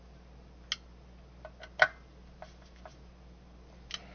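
Scattered light clicks and taps of small screws being handled and started by hand to fasten a subwoofer driver into its enclosure, the loudest about two seconds in, over a steady low hum.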